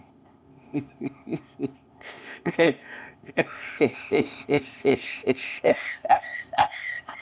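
A person's voice in quick short nonverbal bursts, about three a second, with a thinner, higher sound laid over it from about halfway through.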